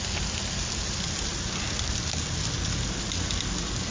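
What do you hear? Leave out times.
Whole Atlantic croakers and butter sizzling on a grill mat over a gas grill's open flames, with scattered crackling pops and a steady low rush from the burners.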